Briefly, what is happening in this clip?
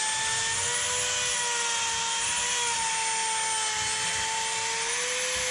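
Virutex router's motor running with a steady whine while it routs a flush-pull recess in a door through a template. Its pitch sags and recovers again and again as the bit takes the cut.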